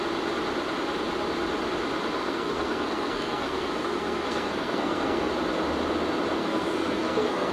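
1952 Bullard Cutmaster 36-inch vertical turret lathe running with a steady mechanical hum from its 30 hp main motor and drive. About four and a half seconds in it gets a little louder as the chuck table comes up to speed, around 60 RPM.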